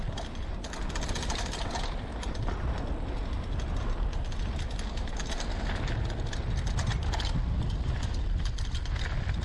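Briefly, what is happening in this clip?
Mountain bike riding down a dirt trail: tyres rumbling over the ground, the bike rattling, and wind rushing on the helmet camera's microphone.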